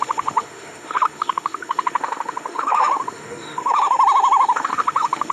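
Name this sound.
animal call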